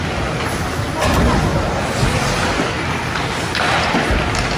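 Ice hockey game on the rink: a steady wash of noise broken by three sharp knocks of sticks, puck or boards, the loudest a little over half a second in.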